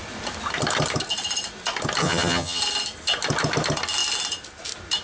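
Homelite Super EZ chainsaw cranked by repeated pulls of its recoil starter, each pull bringing a fast run of sparks popping across the wide gap of a spark tester. The spark is strong, a sign that the ignition coil is good.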